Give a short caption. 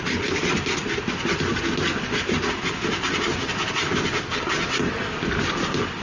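Paintbrush scrubbing and dabbing oil paint onto an MDF board in runs of quick, scratchy strokes, with short pauses between the runs.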